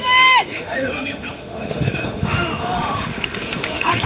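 High-pitched children's voices shouting on an outdoor football pitch: one loud, drawn-out shout at the start, then scattered shorter calls.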